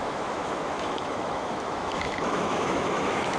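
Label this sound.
stream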